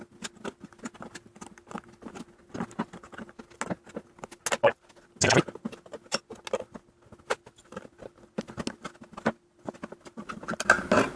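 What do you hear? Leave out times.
Knipex diagonal cutting pliers snipping and prying around the lid of a steel food can to cut it open without a can opener.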